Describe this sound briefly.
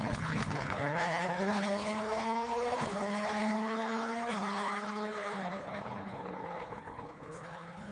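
Toyota Yaris WRC rally car's turbocharged 1.6-litre four-cylinder engine revving hard on a special stage, its pitch climbing and dropping again and again with gear changes and lifts for corners.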